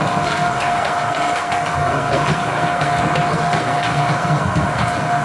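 Digitally controlled H0 scale model train running on the layout: a steady motor whine with a hiss and scattered light clicks from the wheels on the track.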